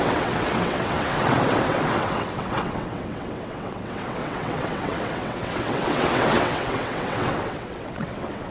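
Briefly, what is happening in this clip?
Small waves breaking and washing up a sand-and-pebble beach.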